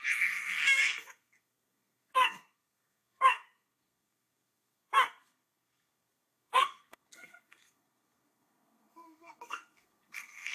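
A small dog giving single sharp yaps about every one to two seconds, with a baby's giggling laughter at the start and again near the end.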